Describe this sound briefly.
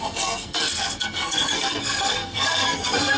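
Metal spoon stirring custard in a metal saucepan on the stove, scraping around the pan with light clinks against its side.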